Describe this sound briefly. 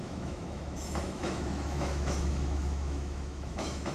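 A D19E diesel-electric locomotive passes close by.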